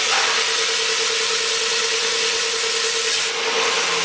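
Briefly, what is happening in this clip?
Automatic dry-type garlic peeling machine running: compressed air blowing through it with a loud steady hiss.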